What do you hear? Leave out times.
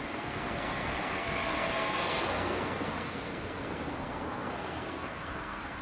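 Road traffic going by: several vehicles pass one after another, each swelling and fading.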